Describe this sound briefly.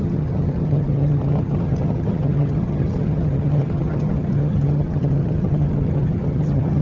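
Steady low rumble of a Boeing 777-300ER's GE90 engines and airflow, heard from inside the passenger cabin.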